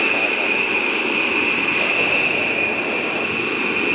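B-1B Lancer's four General Electric F101 turbofan engines running steadily on the ground: a constant high-pitched whine over a steady rush of jet exhaust.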